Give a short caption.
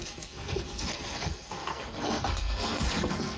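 Protective plastic film being handled and peeled off a flat-screen TV's screen by hand.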